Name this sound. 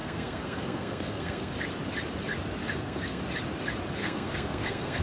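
hands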